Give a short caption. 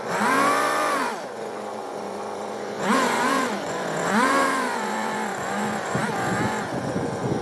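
Husqvarna two-stroke chainsaw cutting through a burned log. Its engine pitch sags repeatedly as the chain bites into the wood and climbs again as it frees.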